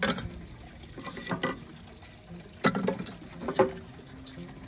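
Small wood fire burning in a kamado grill's firebox: a soft hiss with several sharp cracks and pops about a second apart.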